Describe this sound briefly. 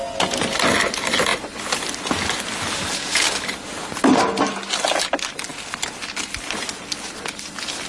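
Small objects handled by hand: scattered light clicks and rattles.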